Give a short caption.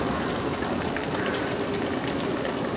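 Kingfish masala gravy simmering in a pot: a soft, steady sizzle with scattered small pops.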